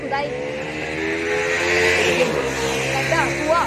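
A motor vehicle's engine running as it drives past, loudest about halfway through, its pitch dropping slightly as it goes away.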